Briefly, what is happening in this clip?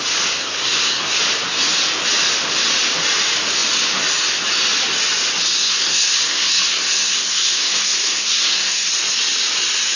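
Ol49 two-cylinder steam locomotive pulling away with a passenger train.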